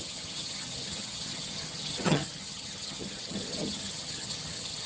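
Mahi mahi fillets sizzling in oil in a frying pan, a steady hiss. A sharp knock comes about two seconds in and another near the end.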